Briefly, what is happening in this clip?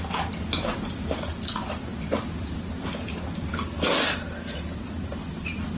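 A fork and spoon click softly on a plate while someone eats, with chewing.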